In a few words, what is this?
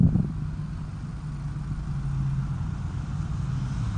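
vehicle engine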